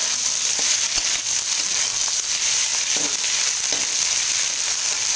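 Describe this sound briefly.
Bitter gourd and potato pieces sizzling steadily in hot oil in a metal wok while a spatula stirs them, with a few sharp knocks of the spatula against the pan. The spice paste is being cooked down with the vegetables.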